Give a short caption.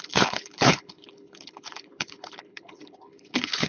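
Plastic wrapper of a trading card pack crinkling and tearing as it is opened, in two loud spells, with small clicks and rustles of cards being handled between them.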